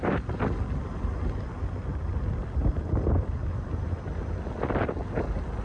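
Wind buffeting the microphone over a steady low rumble, with a few brief louder gusts: three at the very start, one about three seconds in and one about five seconds in.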